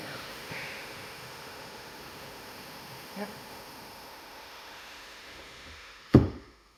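Steady hiss of a handheld torch flame being passed over wet resin, fading over several seconds. Late on, one sharp, loud knock, then the sound cuts off abruptly.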